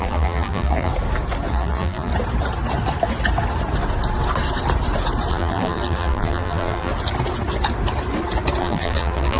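Horses walking on a wet, muddy track: hooves squelching and splashing in the mud in an irregular patter of small clicks.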